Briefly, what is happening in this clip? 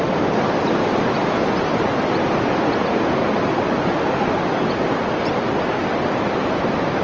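Ocean surf breaking on a sandy beach: a steady, even rush of waves with no single wave standing out.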